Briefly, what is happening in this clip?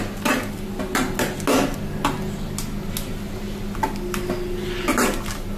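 A metal ladle stirring thick barnyard-millet kheer in a kadai, with irregular soft clinks and scrapes of the ladle against the pan.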